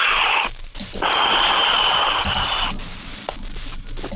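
A handful of sharp computer clicks, a small cluster about a second in, one about halfway and another cluster near the end, over two stretches of hiss carried through a phone line.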